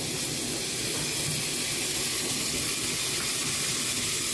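Pieces of minced beef sizzling in hot oil in a frying pan: a steady frying hiss that grows slightly louder.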